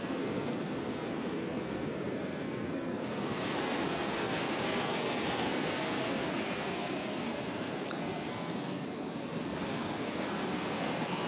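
Ocean surf breaking and washing up the beach in a steady rush that swells about three and a half seconds in.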